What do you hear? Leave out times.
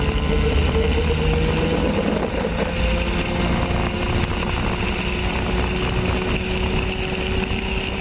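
Mazda two-rotor rotary aircraft engine and propeller at takeoff power, run without turbo boost.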